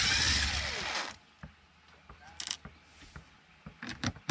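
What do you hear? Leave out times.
Cordless drill driving screws out of a boat's dash panel.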